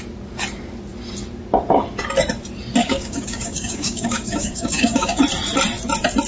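Wire whisk beating eggs and sugar in a glass bowl: faint, quick clinks of the wires against the glass, starting about two and a half seconds in.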